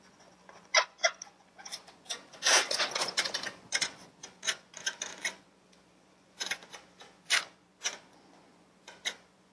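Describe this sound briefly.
Black felt-tip permanent marker drawing on an inflated latex balloon: short scratchy strokes throughout.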